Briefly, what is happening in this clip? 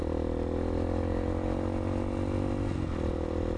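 Hawk 250 dual-sport motorcycle's single-cylinder engine pulling away from a stop and accelerating.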